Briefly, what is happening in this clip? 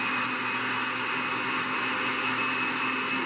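Countertop blender motor puréeing chopped onions in chicken-breast broth.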